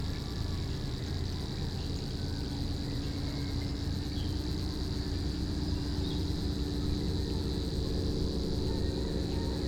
Soundscapes > Other
Chorus of Cicadas and loud motorboat. I recorded this file at about 5:25AM, from the terrace of a house located at Santa Monica Heights, which is a costal residential area near Calapan city (oriental Mindoro, Philippines). However, this dawn recording has been quite unusual. Even if there was some down chorus from local birds, please pay attention to the strange atmosphere created by the cicadas starting to sing while the noise of a very loud motorboat (fast ferry) increases gradually ! At #2:51, the bell of the nearby church started ringing, adding even more flavour to this recording. Recorded in August 2025 with a Zoom H6essential (built-in XY microphones). Fade in/out applied in Audacity.